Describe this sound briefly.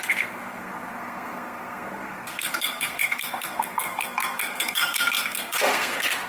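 Metal spoon clinking against a glass bowl while beating eggs: a few separate taps.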